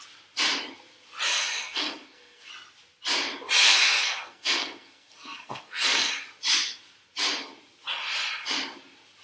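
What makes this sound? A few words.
breathing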